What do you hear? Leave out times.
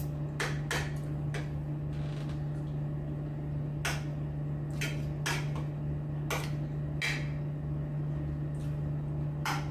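Spoon and fork clinking against dishes while eating: scattered sharp clinks at irregular moments, over a steady low hum.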